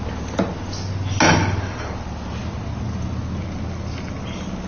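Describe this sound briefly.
Malpua batter frying in moderately warm oil in a pan, with a faint steady sizzle.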